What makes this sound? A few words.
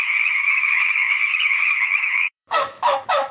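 frog, turkey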